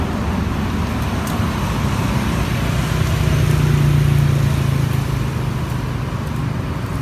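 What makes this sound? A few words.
vehicle engine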